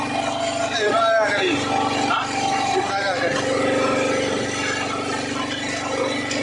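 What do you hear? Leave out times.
A boat's engine hums steadily throughout.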